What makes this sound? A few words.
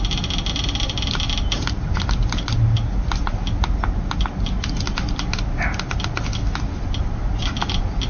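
remote control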